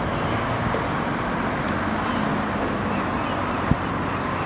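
Steady outdoor ambience of a harbourside town: wind on the microphone and a distant traffic hum, with a single short knock about three and a half seconds in.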